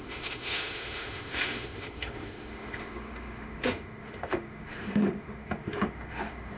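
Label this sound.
vacuum canister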